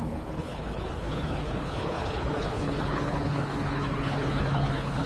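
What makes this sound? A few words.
engine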